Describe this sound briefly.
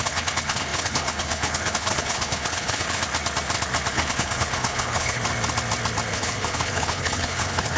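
Arctic Cat Puma 340 snowmobile's two-stroke engine idling steadily with rapid, even firing pulses, just after a cold start and still cold.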